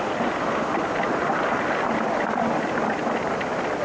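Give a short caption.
T-bar ski lift running: a steady hiss from the haul rope passing over the gantry's sheaves, with scattered light clicks.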